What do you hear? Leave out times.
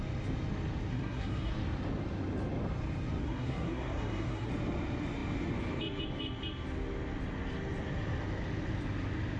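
Motorcycle engine running steadily as the bike rides along, heard from the rider's own machine together with road and air noise.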